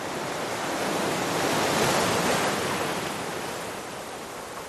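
Ocean surf: a steady rush of waves that swells to its loudest about two seconds in, then fades away.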